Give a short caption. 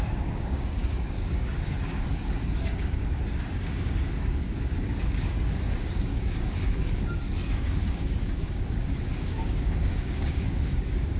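Freight train of empty hopper cars rolling steadily past, a continuous low rumble of wheels on rail.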